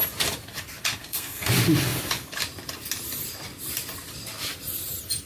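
Soft clicks and rustling as hands handle wiring and plastic tail-section parts under a Yamaha R6's seat. One short, louder low sound comes about one and a half seconds in.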